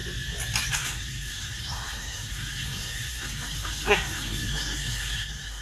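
Steady high-pitched drone of insects in the background, with a few soft clicks and one short, sharper sound just before four seconds in, around when the jackfruit is pulled open.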